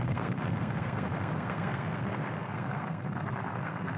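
Long low rumble of a large explosive rock blast at the Nile dam construction site, slowly dying away after the detonation.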